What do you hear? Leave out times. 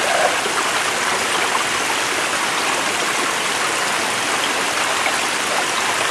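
Small mountain creek cascading over mossy rocks in little falls: a steady rush of flowing water, with now and then a brief splash or drip standing out.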